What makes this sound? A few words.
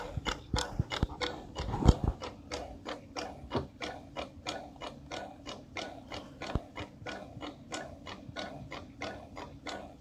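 wire feeder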